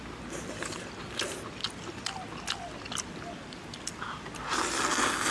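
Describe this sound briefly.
A man eating instant noodles with chopsticks.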